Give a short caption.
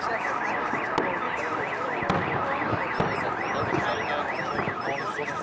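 Fireworks shells bursting with sharp bangs, about five of them, over a car alarm wailing without a break in rapid up-and-down sweeps of pitch.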